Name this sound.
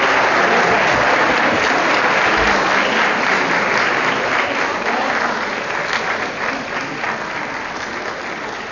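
applause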